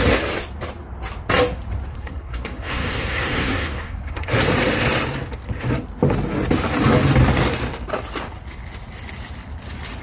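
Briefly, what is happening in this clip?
A cardboard shipping box being unpacked by hand: the flap folded back and a foam-packed window slid out, with several stretches of scraping and rubbing of cardboard and foam and a few sharp knocks between them.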